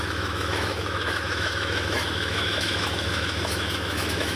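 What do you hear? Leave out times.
Work train of flat wagons loaded with track panels rolling slowly past, its wheels clicking over rail joints. A steady low diesel drone runs underneath.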